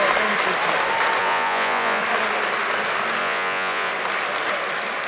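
Audience applause: a large crowd clapping steadily, gradually dying down.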